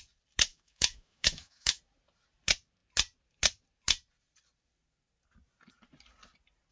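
Double-action out-the-front (OTF) automatic knife firing its blade out and back in again and again, a sharp snap each time: ten snaps about two a second, then a pause with faint handling noise. The action fires cleanly, working again on a newly replaced spring.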